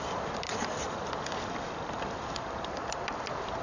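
Steady outdoor background noise with a few short, sharp clicks: one at the start, a pair just under a second in, and three in quick succession about three seconds in.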